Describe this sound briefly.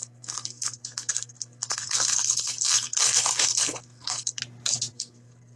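A sealed hockey card pack's wrapper torn open by hand.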